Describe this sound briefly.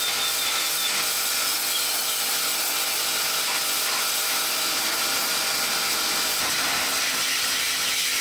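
Electric pressure washer running steadily, its motor and pump whining over the hiss of the high-pressure water jet spraying the pots and floor.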